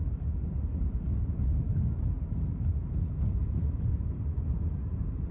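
Steady low rumble of a car driving, heard from inside the closed cabin: road and engine noise.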